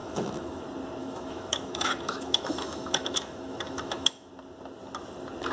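Plastic Lego pieces clicking and tapping as they are handled and moved about a Lego house. It is a scatter of light, irregular clicks, with a louder click just before four and a half seconds in.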